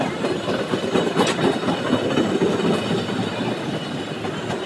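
Intercity Express passenger coaches rolling along a station platform: a steady rumble of wheels on rail with an occasional clack, the clearest about one and a half seconds in.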